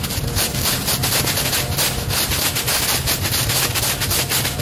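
Gas lawn mower engine running steadily.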